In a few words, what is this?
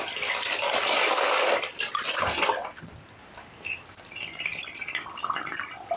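water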